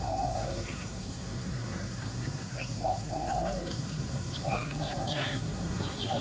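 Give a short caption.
Wild birds calling outdoors.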